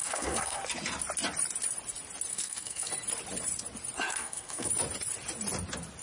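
Irregular clicks, knocks and rattles from fishing rods, reels and tackle being handled in a small boat.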